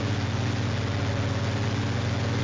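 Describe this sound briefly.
Yuneec Typhoon G drone's electric motors and propellers, a steady loud hum heard close up from the drone's own camera, its pitch shifting only slightly as it flies.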